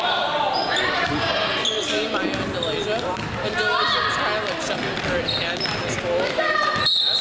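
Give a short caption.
Basketball game sounds in a large gym: the ball bouncing on the hardwood court amid spectators' and players' voices, echoing in the hall.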